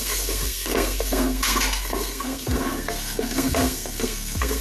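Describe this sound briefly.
A wooden spatula stirring and scraping chicken pieces, diced potatoes and onion masala frying in oil in the open base of a pressure cooker, with a steady sizzle and irregular knocks of the spatula against the pan.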